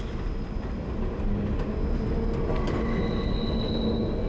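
Steady low rumble of a moving vehicle, with a faint high whine for about a second, three seconds in.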